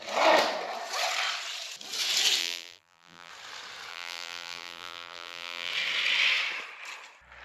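Handling noise: rustling and scraping as plastic and wooden toy trains and track pieces are moved by hand, coming in several loud swells.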